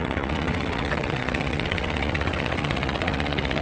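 Ship's engine running steadily: a low drone with a fast, even throb.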